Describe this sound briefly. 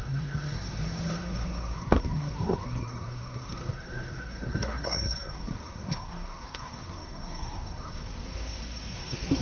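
Road traffic heard from inside a car, engines running low and steady.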